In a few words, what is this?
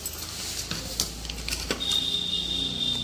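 room tone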